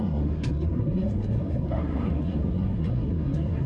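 Steady airliner cabin noise, a constant low drone from the aircraft.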